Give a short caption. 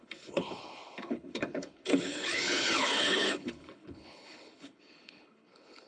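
Milwaukee cordless drill/driver driving screws in short runs.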